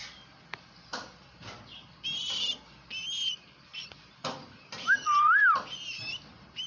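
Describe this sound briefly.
Indian ringneck parakeet chirping and whistling.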